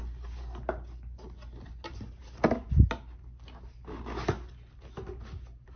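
Cardboard shipping box being opened by hand: flaps scraping and rubbing as they are folded back, with a soft thump about three seconds in and another knock with rustling about a second and a half later.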